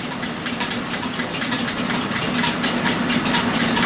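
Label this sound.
clock movement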